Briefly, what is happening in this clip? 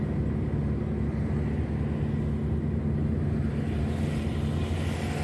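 Steady engine drone and road noise inside the cabin of a square-body VW Voyage at highway speed.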